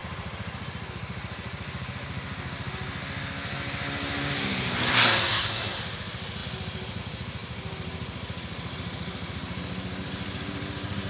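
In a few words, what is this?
motor vehicle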